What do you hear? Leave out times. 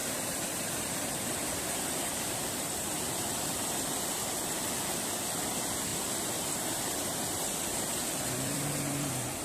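Released dam water rushing through a channel.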